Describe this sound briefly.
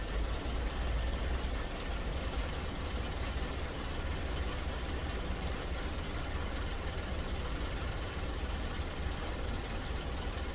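Steady low rumble of bus and traffic engines.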